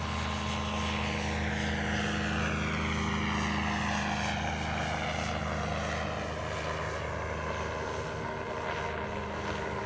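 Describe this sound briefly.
Engine and pusher propeller of an Evolution RevX ultralight trike at takeoff power during a touch-and-go, a steady drone.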